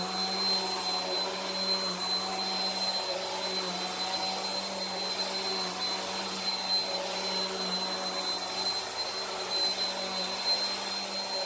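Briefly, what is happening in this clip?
Bissell Powerforce Helix upright vacuum running steadily over carpet, with a constant high whine over its lower hum. Its tone wavers slightly as it is pushed back and forth.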